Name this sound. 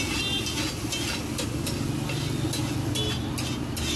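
spatula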